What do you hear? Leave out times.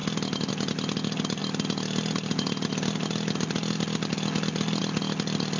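DA150 twin-cylinder two-stroke petrol engine of a large model aircraft running steadily.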